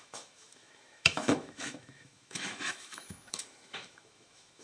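Metal hand tools clinking and clattering as they are handled and set down, in several short, scattered bursts.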